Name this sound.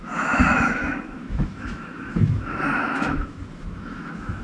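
breathing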